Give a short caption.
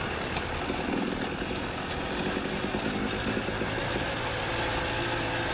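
KTM enduro dirt bike engine running close up while being ridden.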